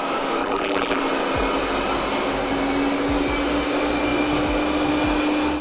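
Proscenic M9 robot vacuum running on carpet: a steady rushing suction noise with a steady hum under it. It drops away sharply near the end.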